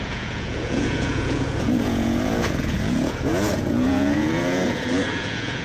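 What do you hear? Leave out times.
Onboard sound of a 2017 Husqvarna TE 250 two-stroke enduro motorcycle engine revving hard, its pitch climbing again and again and dropping with each gear change.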